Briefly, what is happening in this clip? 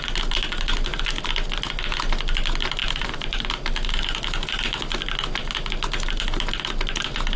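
Continuous fast typing on a Cannon Keys Savage65 mechanical keyboard with Gateron Black Ink linear switches, which the builder notes are overlubed, on an FR4 plate with GMK keycaps and no foam.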